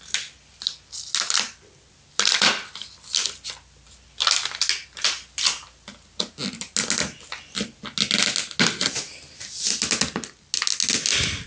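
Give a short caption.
Soft plastic wrapper of a pack of baby wet wipes crinkling and rustling in irregular bursts as it is handled, with tearing sounds as the pack is opened.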